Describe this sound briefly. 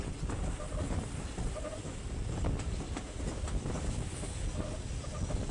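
Heritage passenger train carriages running along the line, heard from an open carriage window: a steady rumble of wheels on rail with repeated clicks over rail joints, and wind noise.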